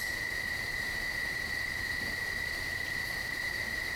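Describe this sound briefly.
A steady, unbroken high-pitched whine with a fainter, higher overtone, and a few faint ticks scattered through it.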